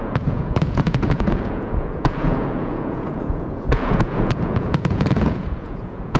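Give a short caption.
Holiday fireworks salute.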